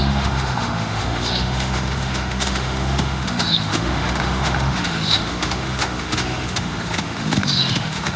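Hoofbeats of a feathered piebald horse moving at a slow, even gait over grass and dirt, a steady run of soft clip-clop strikes. Under them runs a low hum that slowly rises and falls in pitch, and a short high chirp comes about every second and a half.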